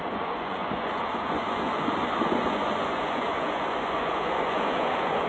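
Steady noise of an idling diesel truck close by, even and without separate beats.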